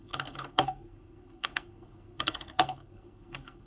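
Typing on a computer keyboard: about four short bursts of keystrokes with brief pauses between them.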